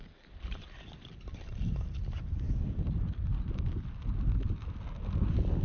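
Breath blown onto a small, struggling kindling fire, heard as a low rumbling rush of air on the microphone from about two seconds in, after a few light knocks of wood being handled.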